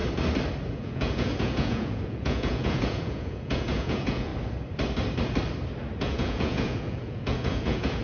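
Freight train of oil tank wagons passing, its steel wheels clattering over the rail joints. A burst of clacks comes about every second and a quarter as successive wagons' wheels cross the joint.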